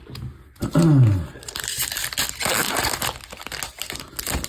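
Crinkling and tearing of a Magic: The Gathering booster pack's foil wrapper as it is ripped open and crumpled by hand, a dense crackle lasting about three seconds. A short hummed voice sound with a falling pitch comes just before it.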